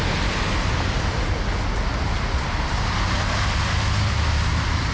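Steady city traffic noise: a constant low rumble of cars running on a road.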